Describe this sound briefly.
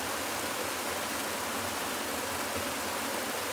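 Small mountain waterfall splashing down over rock: a loud, even rush of falling water.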